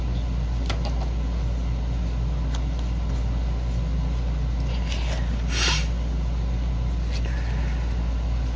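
A steady low hum in the background, with a few faint taps as a gold paint pen and other craft supplies are handled, and a brief rustle about five and a half seconds in.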